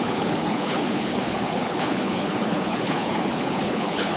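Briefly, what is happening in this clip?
Automatic paper burger-box forming machine (model BJ-B) running steadily.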